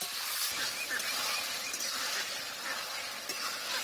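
Wooden spatula stirring a thick taro-stem and fish-head curry in a metal wok, with steady sizzling and a few sharp knocks of the spatula against the pan.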